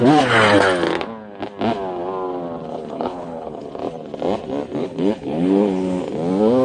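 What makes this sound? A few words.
dirt bike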